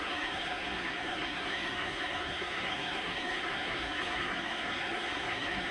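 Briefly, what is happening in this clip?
Steady machinery hum and hiss on a PET preform injection moulding line, made of several steady tones over an even noise.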